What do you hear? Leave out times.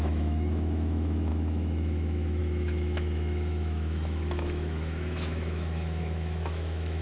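Kubota excavator's diesel engine running steadily with a deep hum while the bucket digs a trench, with scattered clicks and scrapes of wet clay and rock.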